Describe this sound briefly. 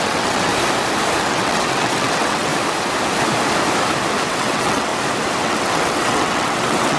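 River water rushing steadily over rapids, the river running high with the extra flow from a reservoir release.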